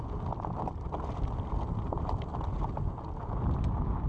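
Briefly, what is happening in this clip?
Fat-tyre tandem bicycle rolling over a rough gravel trail: tyres crunching on stones and the bike rattling, under wind noise on the microphone.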